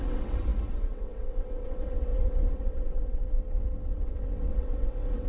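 50 hp outboard motor running steadily as a small motorboat travels at speed, with wind rumbling on the microphone. A hiss of spray and wind fades about a second in.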